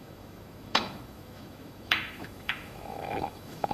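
Snooker balls clicking during a safety shot. The cue tip strikes the cue ball with a sharp click about a second in, and the cue ball hits a red with another sharp click about a second later. Lighter clicks follow as balls touch each other and the cushions.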